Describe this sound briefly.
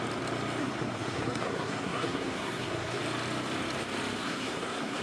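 ATV engine running steadily under the rider as it drives a rough dirt trail, with a band of steady low engine tones under a broad rushing noise.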